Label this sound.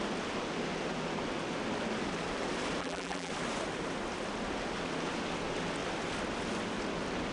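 outboard motor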